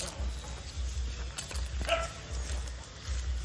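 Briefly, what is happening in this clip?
A few short, faint animal calls, like a dog yipping and whining, over an uneven, pulsing low rumble, with scattered clicks.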